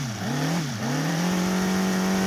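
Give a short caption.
Seven-cylinder four-stroke OS Sirius FR7-420 model radial engine, running on gasoline with CDI ignition and turning a 24x10 propeller.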